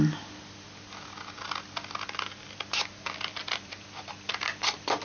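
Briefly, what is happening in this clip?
Small paper snips cutting cardstock: a string of short, sharp snips at uneven intervals, with the card rustling as it is handled.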